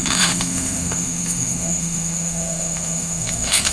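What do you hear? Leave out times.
Scattered light metallic clicks as bolts are handled and set into a motorcycle engine's clutch cover.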